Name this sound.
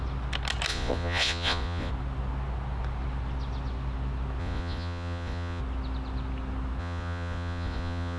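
rifle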